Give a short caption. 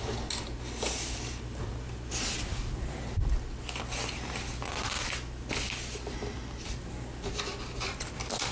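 Plastic Lego bricks being handled and pressed onto a model.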